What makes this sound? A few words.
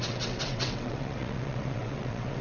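ultrasonic probe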